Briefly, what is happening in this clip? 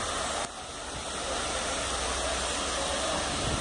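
Wind buffeting the microphone over a steady rush of water spilling down a stepped cascade fountain into a pond.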